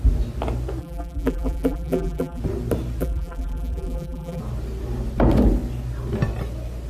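Handling of a plastic bottle over a glass jar: a run of light clicks and taps, then one louder knock about five seconds in.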